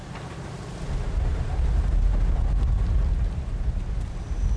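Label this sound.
diesel locomotive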